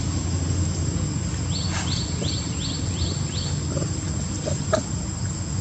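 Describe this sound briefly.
Insects droning on one steady high-pitched tone, with a low background rumble and a few faint clicks.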